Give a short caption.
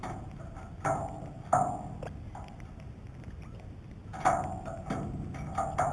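Irregular sharp taps and knocks, each ringing briefly, as crimson rosellas and a king parrot peck seed and step about on a perforated metal table around a terracotta seed dish.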